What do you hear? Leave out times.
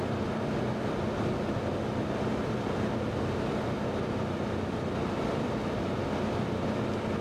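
Car cabin noise at highway cruising speed: a steady rumble of tyres, engine and wind.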